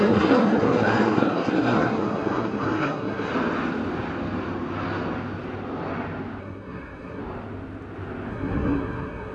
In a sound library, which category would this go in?
Sound effects > Other mechanisms, engines, machines